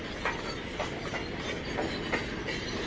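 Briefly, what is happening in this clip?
Steel footbridge deck clanking and rattling under people's footsteps.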